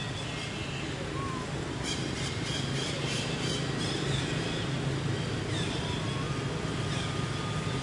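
Steady low hum like a running engine, with short high chirps and squeaks over it, thickest a couple of seconds in.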